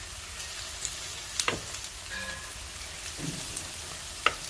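Poha-and-spinach cutlets shallow-frying in a few spoonfuls of hot oil in a pan, with a steady light sizzle. Two sharp clicks cut through it, one about one and a half seconds in and one near the end.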